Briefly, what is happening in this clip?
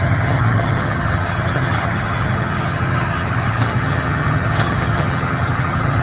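Backhoe loader's diesel engine running steadily as the backhoe digs.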